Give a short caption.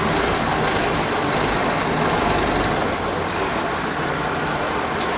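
Mercedes 208 D van's diesel engine running in traffic, heard from inside the cab.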